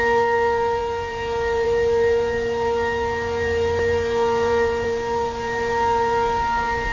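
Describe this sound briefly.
Outdoor civil-defense warning siren sounding a steady tone for a tornado warning, swelling and fading slightly in loudness.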